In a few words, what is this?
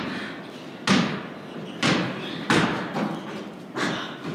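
basketball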